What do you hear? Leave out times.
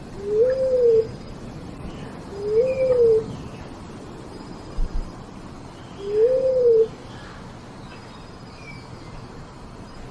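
Bleeding-heart dove calling.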